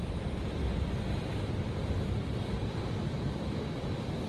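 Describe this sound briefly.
Freight train of loaded tank cars rolling past close by, a steady, unbroken noise of steel wheels running on the rails.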